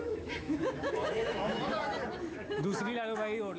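Several people talking at once: overlapping chatter of a group of guests, with no other sound standing out.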